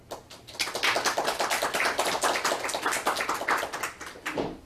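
Audience applauding: a burst of many rapid hand claps that starts about a second in and dies away near the end.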